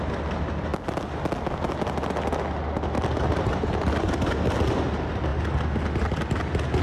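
Fireworks display going off in rapid succession: a dense, continuous stream of bangs and crackles.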